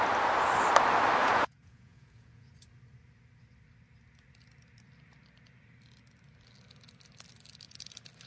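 Steady outdoor background noise for about two seconds that cuts off suddenly. Then near silence: a faint low hum and a few faint ticks.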